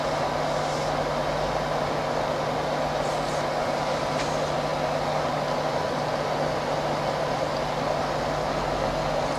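Steady background hiss with a faint low, even hum: room tone picked up by the recording microphone.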